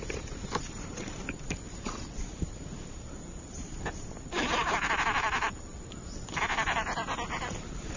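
Steady high-pitched drone of forest insects, with two rasping, finely pulsed bursts of about a second each midway, and a few faint clicks.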